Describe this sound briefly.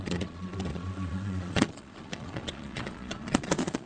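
Aerial fireworks bursting.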